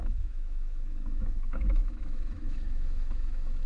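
Steady low rumble of a boat's outboard motor running at low speed as the boat moves slowly on the water, with a few short knocks.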